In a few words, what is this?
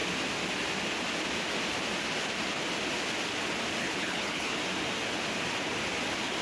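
rushing water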